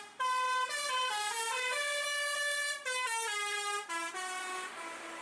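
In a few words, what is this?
bus horn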